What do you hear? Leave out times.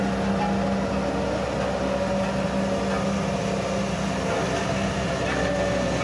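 Caterpillar CS-433C single-drum roller's diesel engine running steadily as the roller drives.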